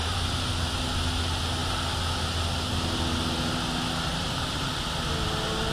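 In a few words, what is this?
engine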